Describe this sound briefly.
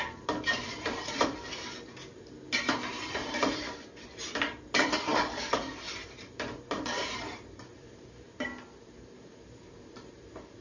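Metal slotted spatula stirring mutton and dal in an aluminium cooking pot, scraping and clinking against the pot's side and bottom in quick repeated strokes.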